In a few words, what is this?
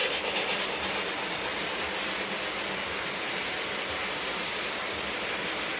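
model train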